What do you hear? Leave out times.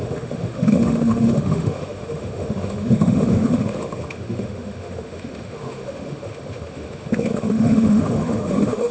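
Scuba diver breathing through a regulator underwater.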